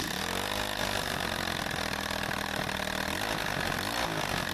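125cc four-stroke single-cylinder dirt bike engine idling, with a few brief wavers in engine speed in the second half. It runs a little rough, which the builder puts down to his homemade carburetor adapter plate on the intake.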